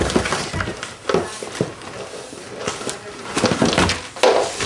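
Cardboard box knocked, thumped and rustled from inside as a child moves about in it, in irregular bumps and scrapes with a few sharper knocks.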